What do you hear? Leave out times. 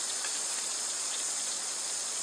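Steady high-pitched hiss of outdoor bush ambience, with a couple of faint clicks.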